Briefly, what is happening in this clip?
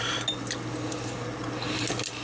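Small clicks and clinks of a plastic UK three-pin mains plug and its fuse being handled as the plug is put back together.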